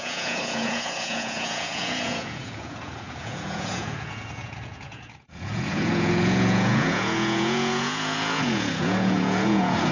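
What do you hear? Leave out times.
Mud-bog trucks on tractor tires running hard through deep mud, their big engines revving high, the pitch sagging and climbing again and again as the throttle is worked. A hiss of mud slings off the tires throughout.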